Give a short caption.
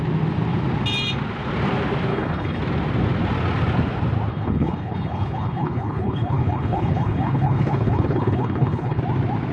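Motorcycle engine and dense road traffic running steadily, heard from a moving motorbike.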